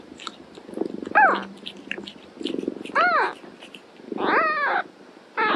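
Newborn kittens mewing: four short, high cries that rise and fall in pitch, over a cat's low, pulsing purr and faint clicks of suckling.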